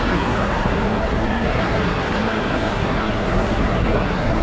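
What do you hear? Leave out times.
Jet engines of a Boeing 737-800 at takeoff thrust.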